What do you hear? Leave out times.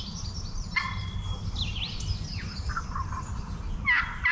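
Wild turkeys gobbling over a steady chatter of songbird chirps.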